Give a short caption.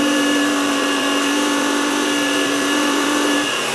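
Unimat 1 mini lathe motor running at speed with a steady hum and whine while a sanding block is rubbed on the face of the spinning Delrin rod.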